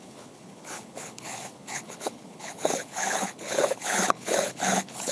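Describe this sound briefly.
Bow drill at work: the wooden spindle rubbing and grinding in the fireboard socket as the takedown bow is sawed back and forth.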